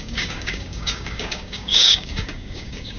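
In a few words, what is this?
dog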